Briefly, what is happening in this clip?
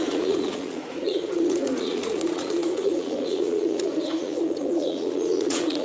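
A flock of domestic high-flyer pigeons cooing, many birds at once, their overlapping coos forming a steady, continuous warble.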